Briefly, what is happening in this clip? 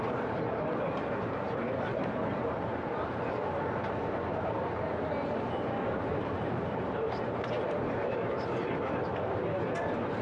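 A large aircraft flying over: a steady drone of engine noise with a faint held whine, under murmured voices.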